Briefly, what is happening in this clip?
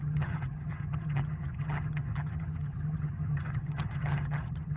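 Steady wind rumble on the microphone of a camera mounted on a moving road bike, mixed with tyre noise from the road and scattered short knocks from the bike's vibration.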